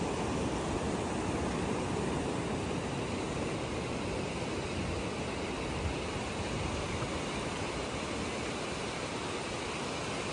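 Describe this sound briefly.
Ocean surf: small waves washing up and running back over a sandy beach in a steady rush of water.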